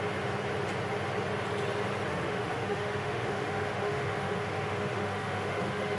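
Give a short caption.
Steady machine hum and hiss of a kitchen appliance running, even in level throughout, with a few low steady tones in it.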